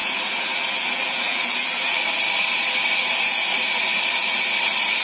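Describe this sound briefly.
Large sawmill band saw running and cutting lengthwise through a thick timber slab: a steady, loud, high whine over a hiss, unbroken throughout.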